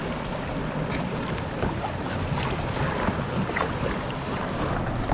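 Water lapping and splashing around a sea kayak, with a few faint short splashes, under steady wind noise on the microphone.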